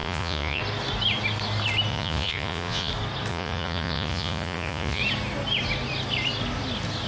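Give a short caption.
Birds chirping over and over in short calls, over a steady low rumble.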